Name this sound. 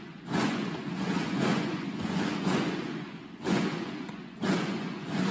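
drum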